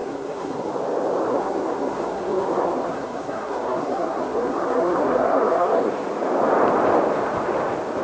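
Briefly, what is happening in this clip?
Jet airliner engine noise.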